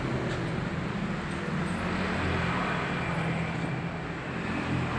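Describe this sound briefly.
Steady road-traffic rumble with no single event standing out.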